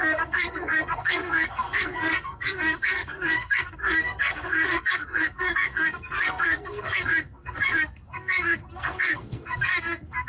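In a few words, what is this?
poultry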